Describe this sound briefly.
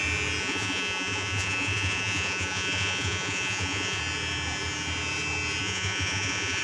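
Electric hair clipper running steadily as it cuts a man's hair, a constant buzz.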